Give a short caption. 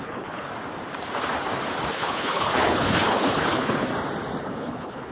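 Ocean surf.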